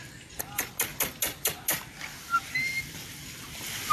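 A quick run of about seven sharp clicks in the first half, followed by a few faint, short chirps.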